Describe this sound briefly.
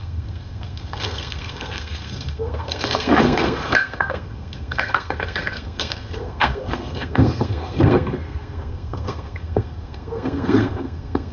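A cardboard box being handled and opened by hand: irregular rustles and scrapes of cardboard.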